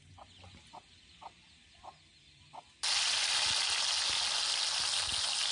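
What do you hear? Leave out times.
Hot oil in an iron wok sizzling loudly as balls of dough deep-fry.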